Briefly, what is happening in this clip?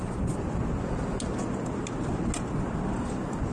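Small clicks and knocks of a shotgun shell being taken from a pouch and handled at an open break-action shotgun.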